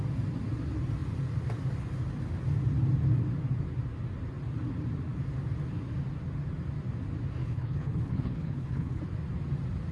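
A steady low rumble, without clicks, rhythm or pitch changes.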